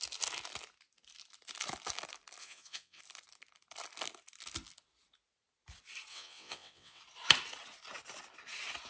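Crinkling and rustling of a clear plastic sleeve and cardboard inserts being handled, in four bursts, the last one the longest, with a sharp click in it that is the loudest sound.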